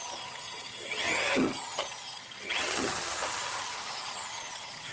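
Power drill with a larger bit boring through a plastic fender, run in several trigger pulls. Each time the motor spins up sharply, then its pitch sags slowly as the bit bites and cuts. The longest run comes about halfway through, and another starts near the end.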